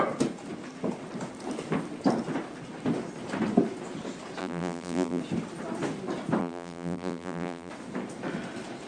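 Hearing-room clatter as people move about: irregular light knocks, taps and shuffling, several a second, over a steady room hiss.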